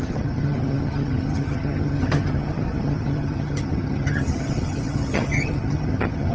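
Steady low room hum with one sharp knock about two seconds in, then a few lighter clicks and short clatters.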